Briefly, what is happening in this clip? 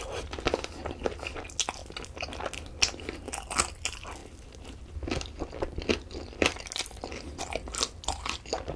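Close-miked eating of a yangnyeom-sauced fried chicken drumstick: repeated crunchy bites and chewing, with clicking, crackly mouth sounds.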